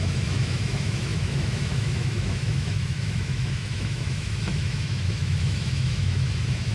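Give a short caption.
A car driving, heard from inside the cabin: a steady low rumble of engine and road, with an even hiss of the tyres running through slush and standing water.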